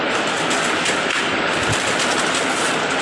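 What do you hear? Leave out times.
Steady background hiss with a few light clicks.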